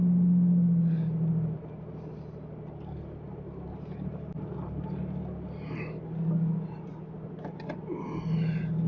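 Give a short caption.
Jeep engine running as it drives a rough dirt trail, its note gliding up and down with the throttle a few times and holding steady in long stretches, with scattered knocks and rattles.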